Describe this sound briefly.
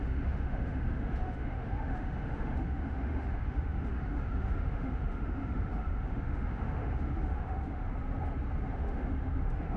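SRT Red Line electric commuter train running, heard from inside the carriage: a steady low rumble.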